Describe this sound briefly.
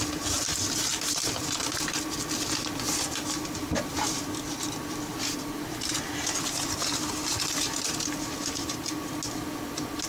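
Thin origami paper rustling and crinkling as it is folded and creased by hand.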